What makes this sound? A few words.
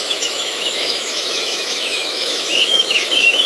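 rooster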